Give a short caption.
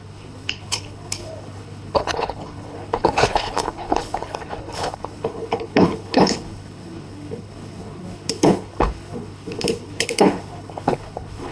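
Socket wrench and metal tools clicking and clinking against a Yamasaki pit bike engine as its bolts are worked loose, with irregular sharp knocks as the engine is handled on the table. A steady low hum runs underneath.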